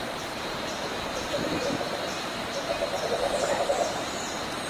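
Rainforest ambience: a steady hiss of insects with a short high chirp repeating about twice a second, and a faint rough call in the middle of the range about three seconds in.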